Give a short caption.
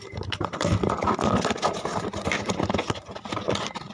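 Cardboard packaging being torn open and handled by hand: bursts of tearing and crinkling, with a few sharp knocks and clicks in between.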